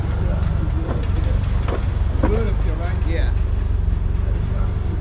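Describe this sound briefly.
A forklift engine runs under a steady low hum while the forklift carries a pallet of roof tile toward a pickup bed.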